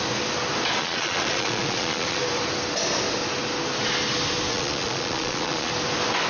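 Steady machine hum with a faint steady tone, broken by a few sharp metallic knocks, three of them seconds apart, from a sectioned triple-expansion marine steam engine turned over slowly by the museum's drive.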